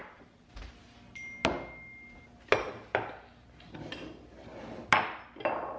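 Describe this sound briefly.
Kitchenware knocking on a countertop.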